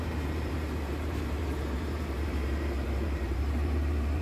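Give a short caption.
Truck engine running under way, heard from inside the cab.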